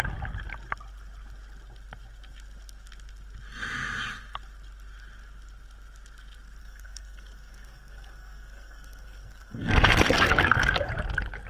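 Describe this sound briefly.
Scuba diver breathing through a regulator underwater.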